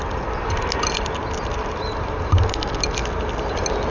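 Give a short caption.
Finches pecking at seed on a wooden bird feeder: irregular sharp clicks and taps.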